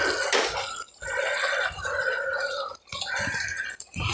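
Chicken curry with tomatoes bubbling and sizzling in an enamel pot as it cooks down in its own liquid and is stirred with a spoon, with one short knock about half a second in.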